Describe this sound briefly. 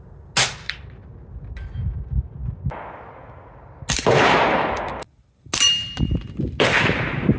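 Suppressed .22 LR shots through a Dead Air Mask HD rimfire suppressor, using subsonic CCI Standard Velocity ammunition.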